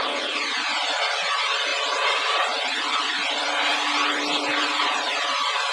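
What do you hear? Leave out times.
Steady drone of a heavy machine's diesel engine, the tracked excavator working a lift, with a humming tone that drops out for a moment several times. The whole sound has a sweeping, warbling quality and no deep bass.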